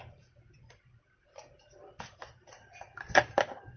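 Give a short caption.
Hard plastic clicks and knocks as the INGCO lithium-ion pressure washer's spray gun and foam cannon bottle are handled and fitted together.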